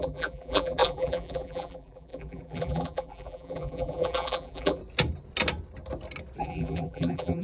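Irregular clicks and knocks of metal parts being handled as the brass gas-pipe nut under a boiler gas valve is screwed up by hand.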